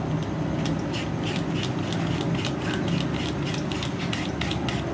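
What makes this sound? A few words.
scraping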